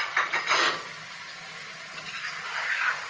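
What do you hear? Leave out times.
Wooden spoon stirring and scraping chopped tomatoes and chicken around a non-stick pan.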